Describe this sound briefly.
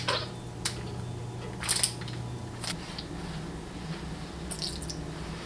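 Plastic condiment squeeze bottles being squeezed and handled over a glass bowl: a scatter of sharp clicks and a few short sputters.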